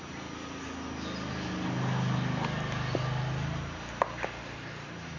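A low engine hum swells over about two seconds and fades again, like a motor vehicle passing by. A few sharp clicks and taps from handling the cardboard parcel are also heard, the loudest just after the hum dies away.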